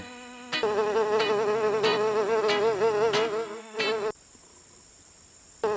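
A fly buzzing, a steady drone whose pitch wavers slightly, in two stretches: it starts about half a second in, breaks off for about a second and a half after the middle, then resumes.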